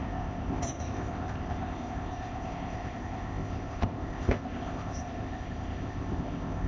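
Steady low rumble of indoor background noise with a faint steady hum. There is a short click a little over half a second in and a soft knock about four and a half seconds in.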